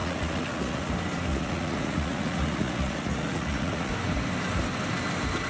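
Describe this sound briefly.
Yanmar tracked rice combine harvester running steadily as it cuts rice, giving a continuous, even mechanical din.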